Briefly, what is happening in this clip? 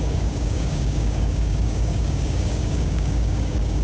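A loud, steady low rumble with a fainter hiss above it, unchanging and with no distinct events.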